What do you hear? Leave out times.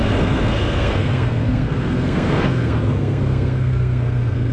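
Polaris ATV engine running hard along a dirt trail, its note dropping and climbing back several times as the rider eases off and gets back on the throttle, over a steady rush of wind and trail noise.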